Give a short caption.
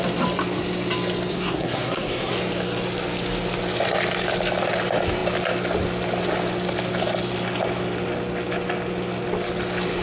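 Steady low electrical hum under scattered light clicks and crackles, the small handling noises of hands and objects around a glass vivarium.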